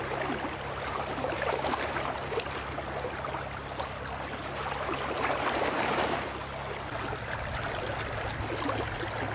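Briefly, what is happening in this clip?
Shallow river riffle.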